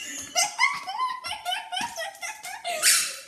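A young child giggling in quick, repeated high-pitched bursts, with a loud breathy burst about two and a half seconds in before the laughter stops.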